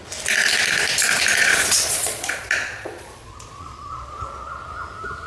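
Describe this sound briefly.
Plastic toy ride-on truck rolling and scraping across a tile floor.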